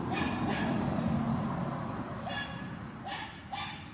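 Baby macaque giving several short, high-pitched cries, calling for its mother. A low rumbling noise runs under the first couple of seconds.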